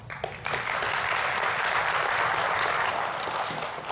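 Studio audience applauding: clapping starts about a third of a second in, swells within the first second and carries on as steady applause, easing slightly near the end.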